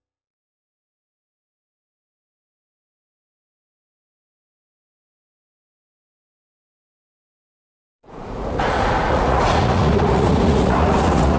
In an abbey in Caen, Normandy, people visiting and walking, recorded with Zoom H6